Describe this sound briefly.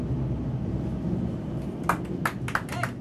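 Inside a moving metro car.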